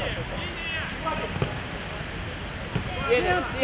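Players' voices calling and shouting on the pitch during a minifootball match, louder near the end, with a couple of short sharp knocks like the ball being kicked, over a steady low background rumble.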